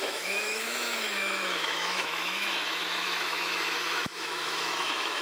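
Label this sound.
blender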